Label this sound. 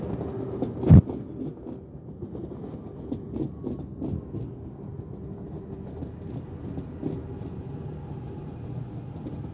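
train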